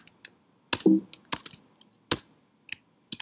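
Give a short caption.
Typing on a computer keyboard: irregular quick key clicks while code is being typed.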